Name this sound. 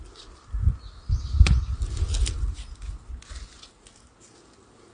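pruning shears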